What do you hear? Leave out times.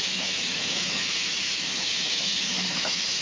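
Small saddle-tank steam locomotive moving slowly, with a loud, steady hiss of steam escaping from around its cylinders.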